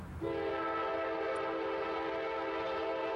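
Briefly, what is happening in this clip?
CSX freight diesel locomotive's air horn sounding a long-long-short-long grade-crossing signal over the train's rumble, the last long blast dipping slightly in pitch as the locomotive draws near and passes.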